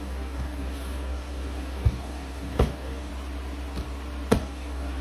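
A cardboard smartphone box being handled and turned over by hand. It gives a few short knocks and taps, the first about two seconds in and the last past the middle, over a steady low background hum.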